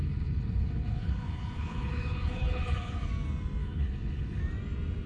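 Electric motor and propeller of an XK X520 RC plane whining as it flies by, the pitch rising to a peak about halfway through and then falling away. A steady low rumble of wind on the microphone runs underneath.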